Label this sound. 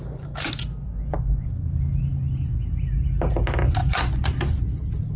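rifle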